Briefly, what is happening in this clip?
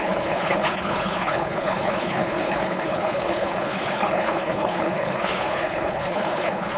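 Handheld butane blow torch running steadily.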